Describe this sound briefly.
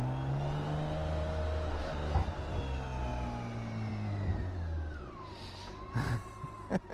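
BMW K1600B's inline six-cylinder engine pulling under throttle.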